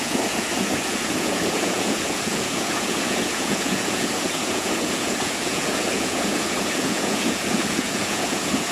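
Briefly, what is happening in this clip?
Steady rush of water from a waterfall on a mountain stream.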